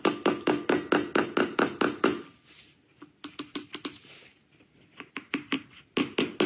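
Small hammer tapping an oil seal into the front hub of a Triumph Spitfire 1500 brake disc: a quick run of about a dozen light metal taps, roughly five a second, then a few softer taps, then another quick run at the end.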